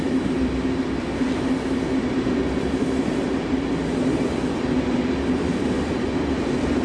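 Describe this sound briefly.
SBB Re 460 electric locomotive pulling away with a train of InterCity coaches.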